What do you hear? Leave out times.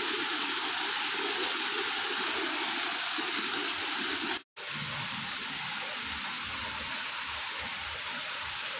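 Water running steadily over mossy rocks in a small garden rock waterfall.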